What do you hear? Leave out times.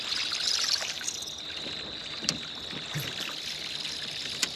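Water trickling and lapping along a small boat's hull under a steady high insect trill.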